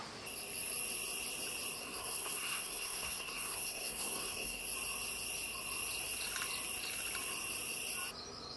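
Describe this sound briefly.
Forest ambience dominated by insects.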